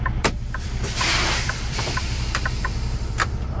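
Kenworth semi-truck's diesel idling with a steady low hum while the parking brake knobs are pulled: a loud hiss of air about a second in, lasting about a second, as the spring brakes set. A few sharp clicks come before and after it.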